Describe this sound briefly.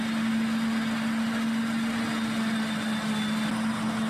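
Claas Jaguar 870 self-propelled forage harvester working under load, chopping maize.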